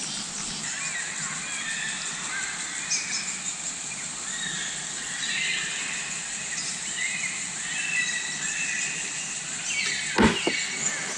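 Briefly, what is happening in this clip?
Birds chirping and calling in riverside bush, with many short whistled notes over a steady high hiss.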